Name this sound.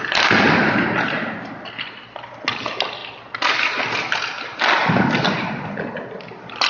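ice skates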